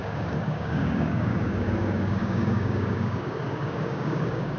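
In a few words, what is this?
pickup truck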